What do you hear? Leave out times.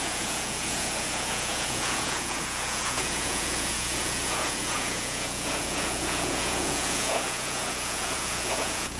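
Gas-engine pressure washer running steadily while its high-pressure spray hisses and spatters against a garden tractor's body and seat.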